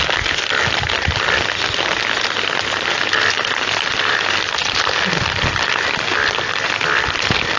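Heavy rain falling steadily: a dense hiss of many small drop impacts, with a few brief low rumbles.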